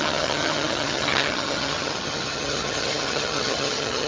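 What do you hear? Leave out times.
Excavator diesel engine running steadily with a low rumble, its pitch rising and dipping slightly as the load changes.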